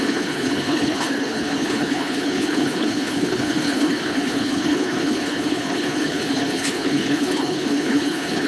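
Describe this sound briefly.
Steady roar of a commercial Chinese wok range, the high-output gas burner and kitchen extraction, with a few light clicks of a metal ladle against the wok during stir-frying.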